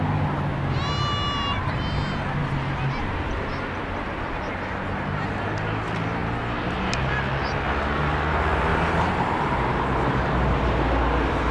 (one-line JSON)
{"title": "Villers-sur-Mer, France - Greenwich", "date": "2017-04-08 17:40:00", "description": "Ambiant on the beach (children taping on metal ramp, and noisy motor bike passing) at Greenwich Meridian, Villers-sur-mer, Normandy, France, Zoom H6", "latitude": "49.33", "longitude": "0.00", "altitude": "2", "timezone": "Europe/Paris"}